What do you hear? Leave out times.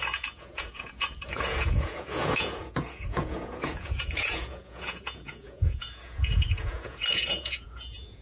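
Irregular small metallic clicks and scrapes of an Allen key turning the hub set screw on a furnace draft inducer's sheet-metal blower wheel as it is secured to the motor shaft, with light clinks from handling the wheel and motor housing. There are short pauses in between.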